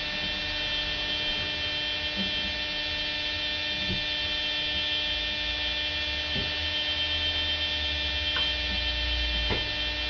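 Steady electrical mains hum with a low rumble that swells in the second half, and a few faint ticks.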